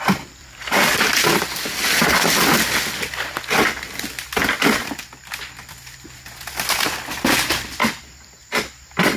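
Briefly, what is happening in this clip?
Oil palm fronds being cut with a long-pole harvesting sickle (egrek): a long run of sharp cracks and crackling, rustling crashes as dry fronds are cut and fall through the undergrowth.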